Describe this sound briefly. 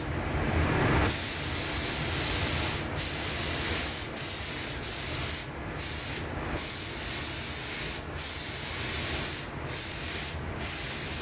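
Gravity-feed compressed-air paint spray gun hissing as it sprays paint onto motorcycle parts, broken by many brief breaks between passes, with a few louder stretches.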